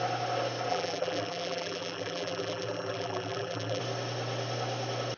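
South Bend 13-inch lathe running under power while a boring bar takes an internal cut in the spinning workpiece: a steady machine hum with cutting noise over it. It cuts off abruptly near the end.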